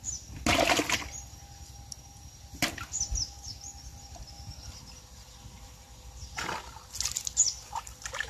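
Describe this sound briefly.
Water splashing and sloshing in a shallow muddy pond as a person wades and dips a hand net to scoop fish. The splashes come at irregular intervals.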